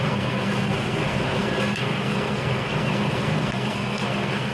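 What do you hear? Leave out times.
A utensil stirring ackee and saltfish in a metal pan, over a steady low kitchen hum. A few sharp clicks of the utensil against the pan are scattered through the stirring.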